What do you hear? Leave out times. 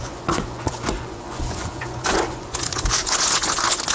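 Trading cards and their packaging being handled: scattered light clicks and card slides.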